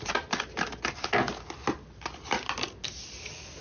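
A deck of tarot cards being shuffled by hand: a quick run of soft card flicks and snaps, then about a second of steady hiss near the end.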